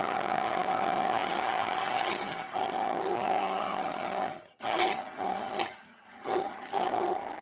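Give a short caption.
Stainless immersion (stick) blender running in a tall plastic beaker, blending a liquid mix of mango purée, milk and cream with a steady motor whine.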